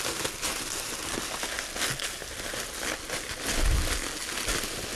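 Blue bubble wrap being pulled off and handled: a continuous crinkling and rustling of plastic with many small crackles, and a dull thump about four seconds in.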